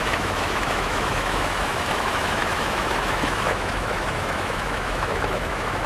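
Row of small fountain jets splashing steadily into a shallow water channel, easing a little about three seconds in.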